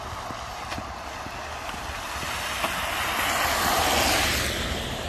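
A vehicle passing on a wet road: a rushing tyre hiss that builds to a peak about four seconds in, then fades as it goes by.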